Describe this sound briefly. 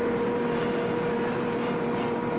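Military half-track's engine running steadily at one even pitch over a noisy rumble.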